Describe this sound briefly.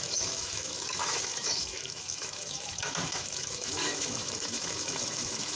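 A pot of sweet potato leaf stew (matembele) boiling hard, a steady bubbling hiss with scattered small pops.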